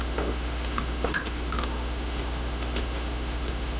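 Hobby knife blade shaving the melted-over plastic pin ends inside a plastic N scale locomotive shell: a scatter of small clicks and scratches, with one sharper click a little over a second in, over a steady low hum.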